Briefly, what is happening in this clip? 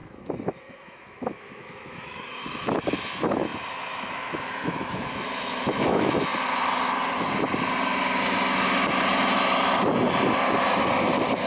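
Class 55 Deltic's twin Napier Deltic two-stroke diesel engines working under power with a train, growing from faint to loud as the locomotive approaches, the engine note dropping in pitch late on as it passes.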